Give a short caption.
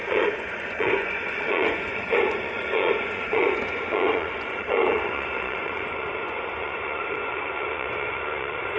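Aristocraft Mikado G-scale model steam locomotive's sound system hissing steadily.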